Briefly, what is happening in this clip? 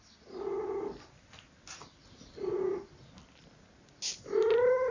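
A cat meowing over and over.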